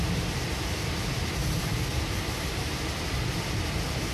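Running noise inside a Goninan K-set double-deck electric train car in motion: a steady low rumble from the running gear and track, with an even hiss over it.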